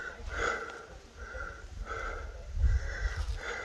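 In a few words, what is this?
breathing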